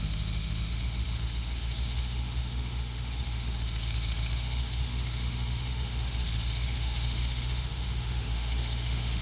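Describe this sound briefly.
Kubota tractor's diesel engine running steadily under load as it pulls a plough through the soil.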